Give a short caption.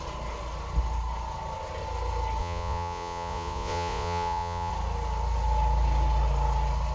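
Oreck Orbiter orbital floor machine running while it scrubs carpet: a steady motor whine over a low rumble that rises and falls.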